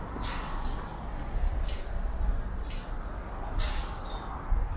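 City street traffic: a steady low rumble of passing vehicles, with several short hissing sounds, the loudest about four seconds in.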